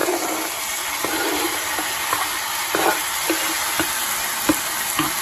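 Diced tomatoes, chili pepper and garlic sizzling steadily in hot oil with frying onions in a pan, with scattered short knocks and scrapes of a knife and wooden spoon against the cutting board and pan as they are pushed in and stirred.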